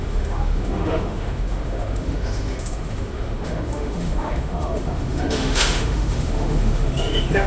Via di Cavana, Trieste, Italy - outside coffee bar ambience
afternoon ambience in front of a typical coffee bar
(SD702, DPA4060)